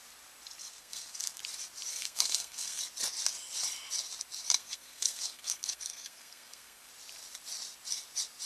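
Hand tool digging a planting hole in dry, crumbly garden soil: quick, irregular scratching and crunching of earth and grit. The scraping comes in two spells, a longer one from about half a second in and a shorter one near the end.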